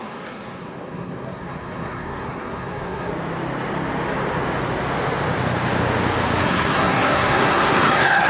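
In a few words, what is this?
train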